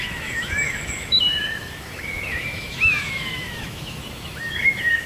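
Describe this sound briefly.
Woodland birdsong: several birds chirping and whistling at once in short, overlapping gliding notes, over a low background rumble.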